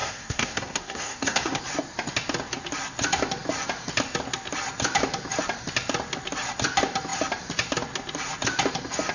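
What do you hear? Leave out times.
Automated production-line machinery running: a steady mechanical din with constant rapid clicking and metallic clatter.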